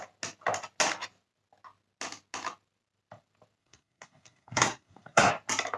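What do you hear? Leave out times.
Plastic parts of a Dyson Cinetic Big Ball's cyclone unit clicking and rattling under the fingers as its small cyclone cones are handled and pressed. The clicks come in dense, irregular clusters with short pauses.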